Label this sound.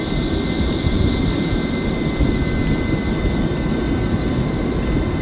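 yawn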